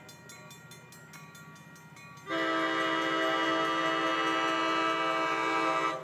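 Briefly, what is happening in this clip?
Commuter train locomotive horn sounding the long, long, short, long grade-crossing signal.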